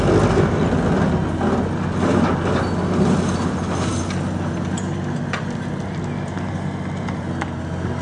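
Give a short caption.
Liebherr R954C high-reach demolition excavator's diesel engine running steadily under hydraulic load while its crusher bites into a concrete building, with concrete crunching and debris falling.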